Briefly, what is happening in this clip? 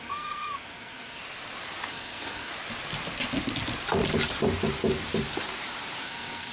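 Welsh Terrier puppies scuffling in play on a concrete deck.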